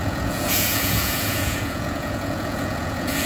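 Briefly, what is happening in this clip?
Heavy airport crash-rescue fire truck's diesel engine idling steadily. Two hisses of released air break in over it.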